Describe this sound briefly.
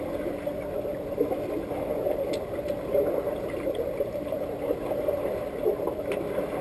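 Muffled underwater pool ambience recorded from below the surface: a steady murky wash of water noise with scattered small clicks and knocks from the swimmers' movements.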